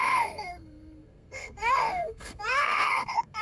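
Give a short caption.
A small child crying.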